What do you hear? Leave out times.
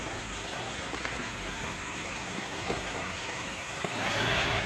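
Vehicle driving along a rough off-road trail.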